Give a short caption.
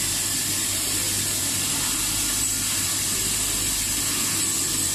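Large flatbed CO2 laser cutting machine running while it cuts 10 mm MDF: a steady hiss with a low hum and a faint high whine.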